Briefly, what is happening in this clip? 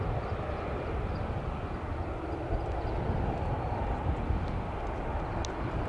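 Boeing 737 jet engines running loud and steady as the airliner rolls along the runway.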